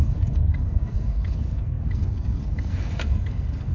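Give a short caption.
Road and engine rumble inside a moving car's cabin, gradually getting quieter as the car slows.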